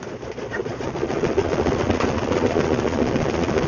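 A black Cayuga duck flapping its wings while other ducks shuffle about in straw bedding, giving a steady rustling flutter, with one sharp knock at the very start.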